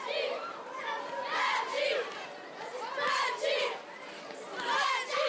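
A group of children chanting and shouting together in a repeated two-shout pattern, like a football supporters' chant, loud and lively.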